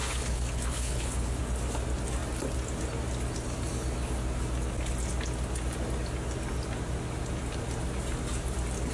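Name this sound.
food handling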